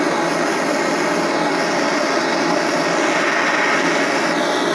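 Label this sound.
gas torch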